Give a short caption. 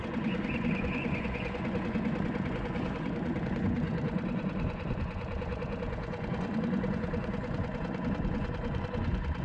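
Small boat's outboard motor running steadily while trolling.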